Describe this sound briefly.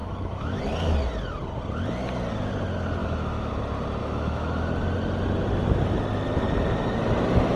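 Motorcycle engine and wind rush as heard from a rider's helmet camera.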